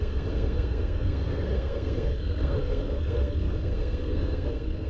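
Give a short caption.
Motorcycle cruising at a steady speed on an open road: heavy wind rumble on the bike-mounted camera's microphone over the engine's steady running.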